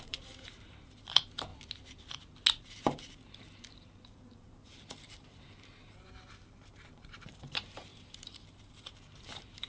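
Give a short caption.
Whittling knife cutting into a block of wood.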